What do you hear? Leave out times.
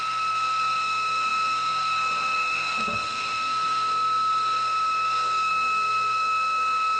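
ReGenX generator prototype and its electric drive motor spinning at several thousand RPM: a steady high-pitched whine.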